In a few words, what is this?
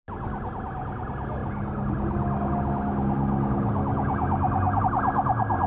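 siren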